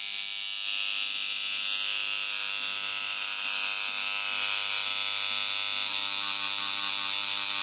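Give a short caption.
Power engraving pen buzzing steadily as its point cuts lines into polished granite, engraving a portrait along scratched guide lines.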